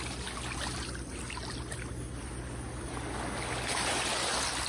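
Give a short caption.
Small waves washing onto a pebble beach.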